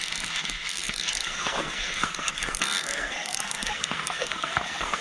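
Light clicks and rustles from a baitcasting rod and reel being handled and cast.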